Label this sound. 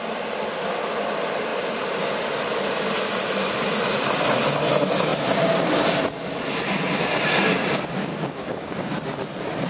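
freight train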